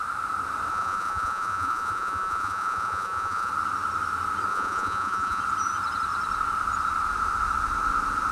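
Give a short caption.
Chorus of Brood X periodical cicadas (17-year cicadas): many males calling at once in a loud, steady, unbroken drone.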